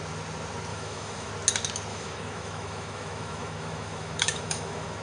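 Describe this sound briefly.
A spoon clinking against a bowl while dolloping whipped, food-coloured yogurt.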